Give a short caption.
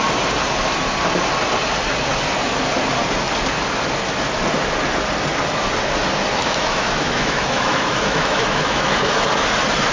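O scale model trains running on the layout's metal track: a steady, even rolling rumble and hiss of wheels and motors.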